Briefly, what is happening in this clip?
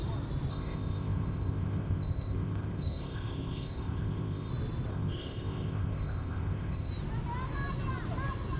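City street ambience: a steady rumble of traffic and motorbikes, with people talking and occasional short horn toots.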